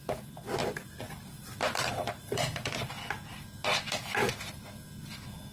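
Scattered clicks and light taps of wires and an alligator clip lead being handled on a cutting mat, about half a dozen, the sharpest about two seconds in and near the end.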